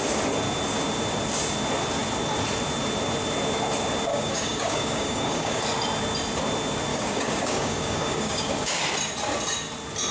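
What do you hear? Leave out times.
Dishes, trays and cutlery clattering in a stainless-steel sink as they are washed by hand, with running and splashing water in bursts a few times, over a steady background hum.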